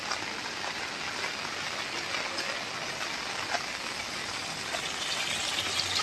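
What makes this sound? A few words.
rain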